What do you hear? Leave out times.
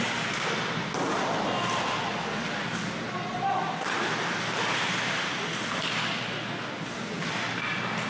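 Ice hockey game play: repeated thumps and knocks of the puck, sticks and players against the boards and ice, with indistinct shouting from players and spectators.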